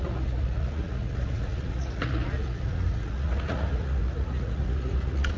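City square street ambience: a steady low rumble with faint voices of passers-by and three sharp clicks in the second half.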